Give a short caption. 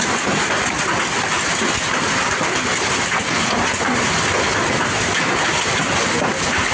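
Hail and heavy rain pelting down: a steady, dense clatter of countless small hailstone impacts over the hiss of the rain.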